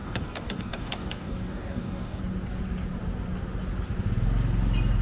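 Street traffic: a motor vehicle's engine running, growing much louder about four seconds in as it comes close, with a horn starting to toot right at the end. A quick run of sharp clicks near the start.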